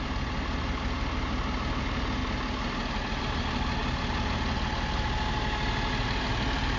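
A 2006 Freightliner M2 service truck's diesel engine idling steadily.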